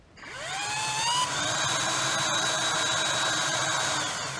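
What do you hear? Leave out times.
Cordless drill boring a small hole through a wooden dowel.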